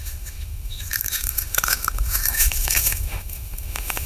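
Crackling and clicking of dry grass and freshwater mussel shells being handled, with a cluster of sharp clicks in the middle, over a low steady rumble.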